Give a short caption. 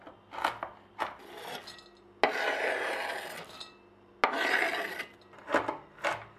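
Chef's knife chopping hazelnuts on a wooden cutting board.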